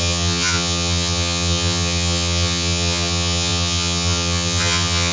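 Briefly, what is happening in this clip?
Steady low hum of running aquarium equipment.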